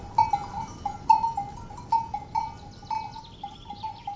Duruelo de la Sierra, Soria, Spain - Castroviejo
Paisagem sonora de Castroviejo em Duruelo de la Sierra. Mapa Sonoro do Rio Douro. Castoviejo in Duruelo de La Sierra, Soria, Spain. Douro River Sound Map.
10 May 2013